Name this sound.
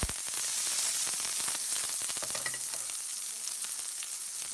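frying onion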